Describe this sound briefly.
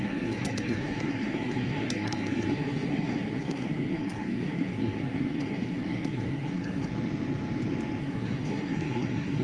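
Steady roar of a jet airliner's engines and rushing air, heard inside the passenger cabin during the climb after takeoff.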